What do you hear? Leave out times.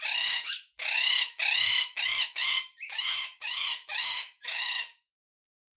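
Quaker parrot (monk parakeet) calling: a few scattered harsh squawks.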